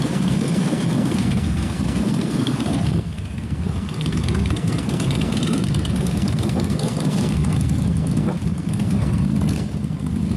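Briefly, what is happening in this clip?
A stream of motorcycles riding past one after another at low speed, their engines running and revving, a continuous blend of exhaust notes that swells and fades as each bike goes by. A handful of short sharp cracks stand out along the way.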